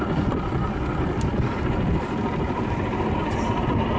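Canoe paddles splashing into choppy water beside a cardboard boat, a few short splashes standing out over a steady low rumble of wind on the microphone.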